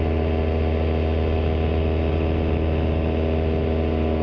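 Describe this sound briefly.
Paramotor engine and propeller running steadily at cruise, a constant engine tone close behind the listener.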